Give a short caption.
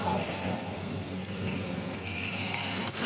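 Badminton rally in a large echoing hall: repeated sharp racket strikes on the shuttlecock and short squeaks of court shoes on the mat, with voices calling and chatting over a steady low hum.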